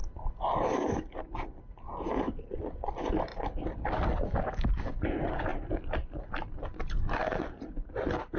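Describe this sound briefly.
Close-miked chewing of soft steamed meat-filled dumplings: many quick wet mouth clicks and smacks with bites, kept up without pause.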